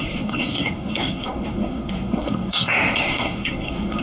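Close-miked chewing of soft food, wet squishy mouth sounds with small clicks, and a sharp click about two and a half seconds in that is the loudest moment.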